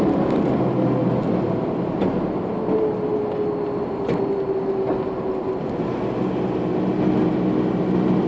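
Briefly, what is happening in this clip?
Car driving on an asphalt road, heard from inside the cabin: steady tyre and road noise under an engine hum whose pitch slowly rises and falls with speed through the bends, with a few light knocks.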